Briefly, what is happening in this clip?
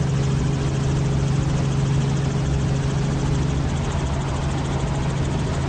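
Helicopter in steady cruising flight, heard from inside the cabin: a continuous low engine and rotor hum over an even rushing noise.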